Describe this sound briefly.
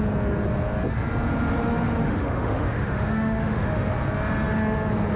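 Snowmobile engine under throttle, ploughing through deep powder.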